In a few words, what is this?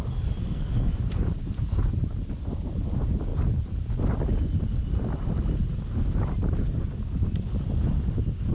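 wind noise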